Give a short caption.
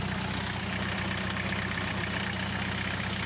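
Nissan 240SX's turbocharged KA24 four-cylinder idling steadily, with the rattling engine noise that its owner says the car is still making.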